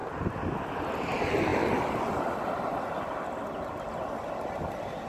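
Road traffic: a passing vehicle's tyre and engine noise swells to a peak about two seconds in, then eases, with wind on the microphone.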